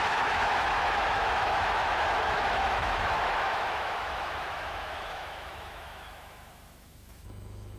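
Football crowd cheering, fading out gradually over about seven seconds, followed near the end by a low steady hum.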